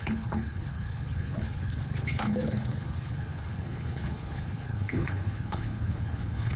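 Liquid herbicide poured from a bottle into water in a plastic basin, trickling in while the spray mix is made up. A few sharp clicks and knocks of plastic bottles and scissors being handled come through it, the loudest about two and a half seconds in.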